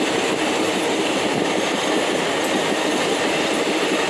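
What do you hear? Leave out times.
Empty steel ore gondola wagons of a freight train rolling past at steady speed: continuous rumble and rattle of steel wheels on the rails.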